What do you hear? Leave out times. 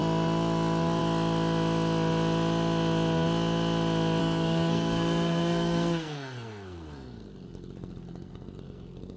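Mitsubishi TL23 23cc two-stroke brush cutter engine revved up to high speed and held there.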